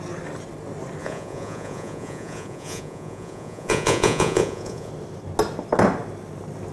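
A long metal utensil clattering against a stainless steel stockpot of boiling pasta: a quick run of about six taps, then two single knocks. Near the end a frying pan starts to sizzle.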